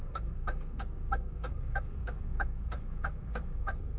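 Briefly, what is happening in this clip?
DAF truck cab.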